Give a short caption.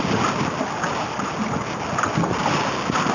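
Wind buffeting the microphone over choppy lake water, with small waves lapping and splashing.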